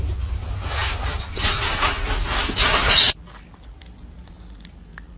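Loud rustling noise over a steady low rumble of wind on the microphone, swelling just before it cuts off sharply about three seconds in. After that comes a quiet room with a few faint ticks.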